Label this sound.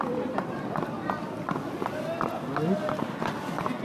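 horse hooves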